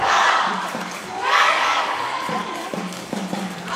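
A cheerleading squad shouting a cheer in unison: two long shouts in the first half, then a few sharp knocks before the next shout begins at the end.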